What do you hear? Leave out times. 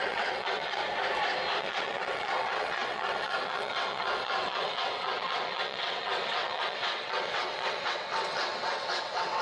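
Sound systems of MTH Premier O-gauge Pennsylvania Railroad steam locomotives (a J1 2-10-4 and an M1b 4-8-2) playing a steady, rapid chuffing.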